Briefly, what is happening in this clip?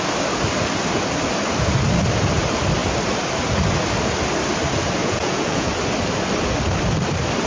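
Shallow river rapids rushing over stones in a steady roar of water.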